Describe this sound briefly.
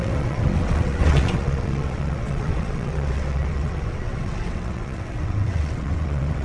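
Scania N94UD double-decker bus heard from inside on the move: a steady engine drone with a whistling turbo.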